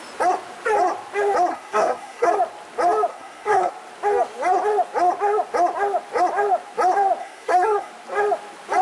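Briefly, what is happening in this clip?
Coonhounds barking treed at the base of a tree.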